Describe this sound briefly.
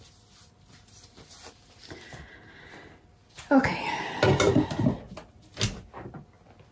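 Handling noises from acrylic paint pouring.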